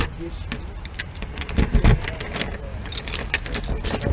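Scattered light clicks and rattles of handling or movement, with one louder thump about two seconds in.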